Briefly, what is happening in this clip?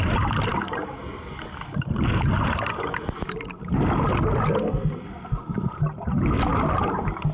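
Scuba diver breathing through a regulator underwater: a hissing inhale.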